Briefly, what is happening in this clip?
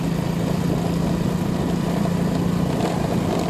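A motor vehicle engine running steadily, with a constant low hum, over road and wind noise.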